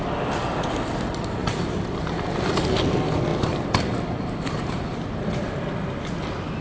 New York University Abu Dhabi, P.o. Box, Sa - Sound of NYUAD Arts Center
This is the sound of the Arts Center on a quiet Sunday afternoon